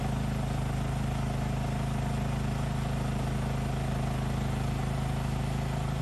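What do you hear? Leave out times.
Small gas engine of a Woodland Mills HM126 bandsaw sawmill running steadily at full throttle as the band blade cuts slowly through a cedar log. The blade is dull, which slows the cut.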